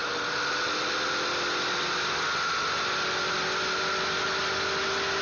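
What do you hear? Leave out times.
Stadium Super Truck racing at speed, heard from inside the cockpit: a steady loud rush of engine, drivetrain and road noise, the engine's pitch slowly rising and falling with the throttle.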